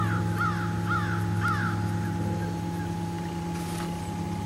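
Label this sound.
crow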